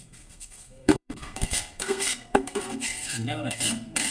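Metal kitchenware clattering: a rapid run of sharp clinks and scrapes of utensils against pots and dishes while cooked rice is being served.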